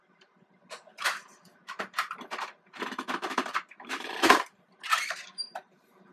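Williams Sonoma lever-press vegetable chopper dicing yellow squash: several short crunching strokes as the squash is forced through the blade grid, the loudest ending in a hard knock about two-thirds of the way through.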